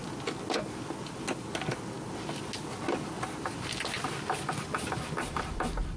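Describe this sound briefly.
Irregular clicks and knocks of hands handling the plastic lid of a Grundfos SQFlex IO 100 switch box as it is closed.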